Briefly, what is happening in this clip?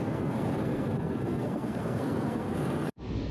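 Steady wind and road noise inside a moving Toyota RAV4's cabin at speed.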